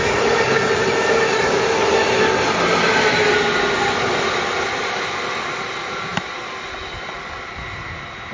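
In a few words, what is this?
train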